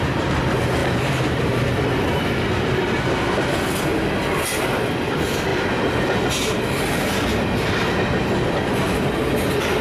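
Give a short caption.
Freight train of covered hopper cars rolling past: a steady rumble of wheels on rail with irregular clicks and clacks over the rail joints.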